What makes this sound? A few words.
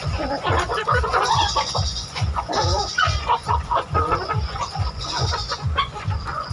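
chicken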